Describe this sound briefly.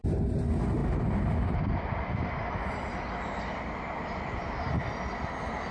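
Shinkansen bullet train running close past a station platform with a loud rushing noise.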